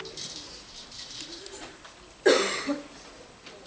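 A loud cough about two and a half seconds in, a sharp burst followed by a smaller second one about half a second later.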